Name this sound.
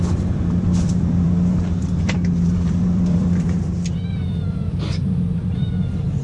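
cat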